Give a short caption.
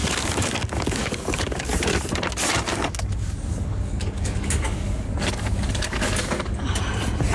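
Paper grocery bags rustling and crinkling as they are lifted from a shopping cart and set down in a car's cargo area, over a steady low rumble.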